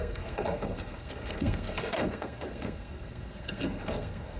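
A handful of faint clicks and light taps as a new blower-motor run capacitor is handled and slid into its mounting among the furnace wiring, the clearest about two seconds in.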